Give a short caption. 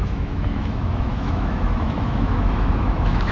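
A car driving past on a cobblestone street.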